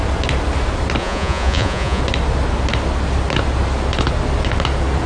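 Footsteps of hard-soled shoes on a hard floor: sharp clicks at a steady walking pace, about every half second, over a low steady hum.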